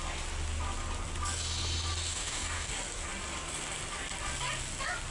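Chicken heart skewers sizzling on a wire grill over glowing charcoal: a steady hiss with a few small crackles.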